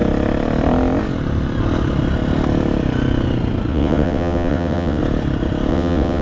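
KTM 350 dirt bike's single-cylinder four-stroke engine running steadily while the bike is ridden, its pitch shifting slightly.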